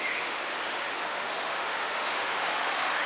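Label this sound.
wind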